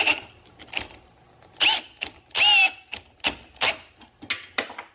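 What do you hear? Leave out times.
Cordless drill run in short trigger bursts, spinning a fastener into a 3D-printed plastic skateboard-truck hanger; the motor whirs up and drops off in pitch in each burst, as the drill's battery is running down.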